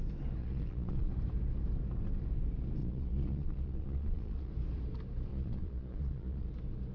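Car cabin noise while driving over a rough gravel road: a steady low rumble of engine and tyres, with a couple of light knocks from the bumps.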